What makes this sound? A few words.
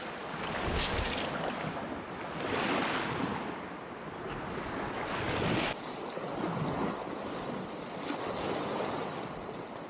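waves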